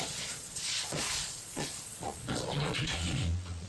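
A cat meowing faintly at a door, among a few soft, short knocks and shuffles.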